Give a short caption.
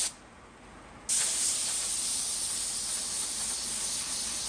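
Compressed-air blow gun blowing dust off sandblasted rifle parts before they are sprayed with Cerakote.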